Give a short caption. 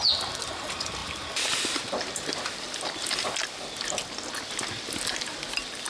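Chickens peeping.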